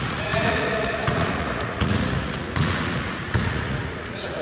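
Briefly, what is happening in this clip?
Sounds of a basketball game on a hardwood court in a large hall: a ball bouncing on the floor, short high sneaker squeaks, and players' voices calling out.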